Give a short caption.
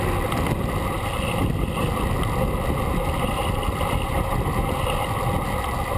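Steady, loud rush of moving-vehicle noise, wind and road rumble with no break or change.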